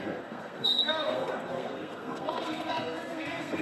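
A short, sharp referee's whistle blast about a second in, starting the wrestling, over several voices of coaches and spectators calling out.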